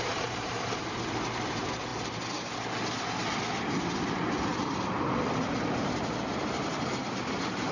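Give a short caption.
Ceccato Aries WD rollover car wash running its brush pass: rotating side and top brushes scrubbing a car while water sprays, a steady loud rush of water and slapping brush bristles over the machine's motor hum.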